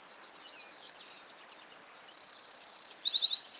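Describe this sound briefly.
Birds chirping and singing, many high, quick trills and short whistled phrases overlapping, in busier and quieter stretches over a faint steady hiss.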